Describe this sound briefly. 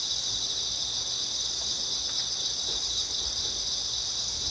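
A steady, unbroken high-pitched chorus of many insects at dusk, with a faint low rumble underneath.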